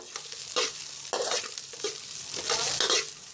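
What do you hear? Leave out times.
Metal spatula scraping and knocking against a metal wok in quick, uneven strokes as fried rice is stir-fried, with a frying sizzle underneath.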